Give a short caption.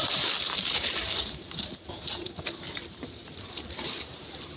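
Rhesus macaques giving short, squeaky, hissing threat calls in bursts.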